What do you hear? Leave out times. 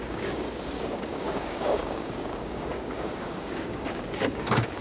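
Footsteps over a steady outdoor hum.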